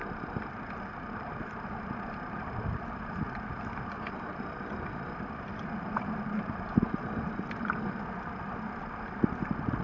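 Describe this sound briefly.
Muffled underwater sound picked up through a waterproof camera held below the sea surface: a steady rumbling noise with occasional small clicks.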